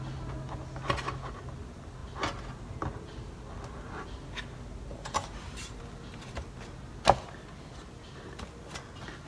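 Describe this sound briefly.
Scattered light clicks and taps from a hot glue gun being worked along the edge of a metal sign, about ten in all.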